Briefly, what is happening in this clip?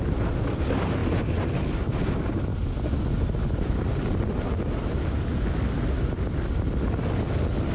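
Steady wind rush on the microphone over the running rumble of an alpine coaster sled's wheels on its single steel tube rail at speed.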